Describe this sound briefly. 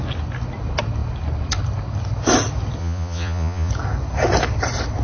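A person chewing food close to the microphone, with a few short mouth smacks and clicks.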